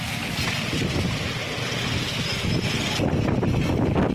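Slow road traffic on a wet road: cars, motorbikes and a small truck with their engines running. The rumble gets louder about three seconds in.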